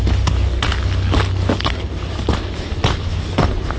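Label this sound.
footsteps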